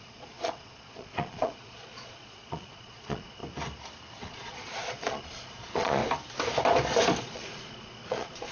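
A Badlands Apex 5500 winch being worked by hand into its steel mounting bracket, its housing knocking and scraping against the metal in scattered clunks, with a louder run of clunks and scraping a little past the middle. It is a tight fit.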